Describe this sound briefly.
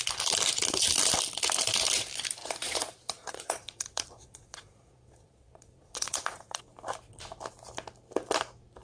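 Plastic wrapping being peeled and torn off a Mini Brands capsule ball, in irregular bursts of crinkling and tearing with quiet gaps and small clicks between.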